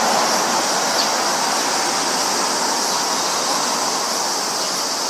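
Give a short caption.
A steady high drone of summer insects.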